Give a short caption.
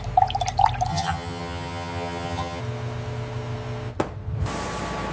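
Brief rush of water through pulp fibre.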